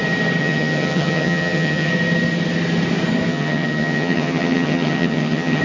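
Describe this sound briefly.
Helicopter in flight, heard from inside the cabin: a loud, steady drone with a constant thin whine over it.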